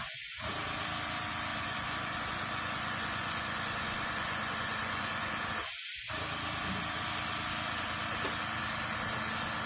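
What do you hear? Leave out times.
Airbrush blowing a steady stream of compressed air across wet alcohol ink, a continuous even hiss that starts abruptly just before and never lets up.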